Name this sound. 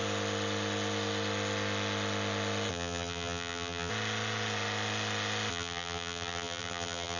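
motorcycle engine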